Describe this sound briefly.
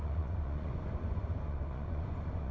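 Steady low rumbling noise with a constant deep hum, unchanging throughout.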